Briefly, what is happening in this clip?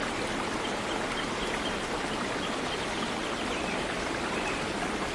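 Waterfall pouring and splashing over rocks: a steady, even rush of falling water that does not change.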